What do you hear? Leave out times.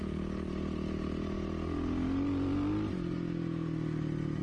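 Kawasaki KLX300R dirt bike's single-cylinder four-stroke engine being ridden, its pitch rising and falling again and again as the throttle is opened and closed and the rider shifts.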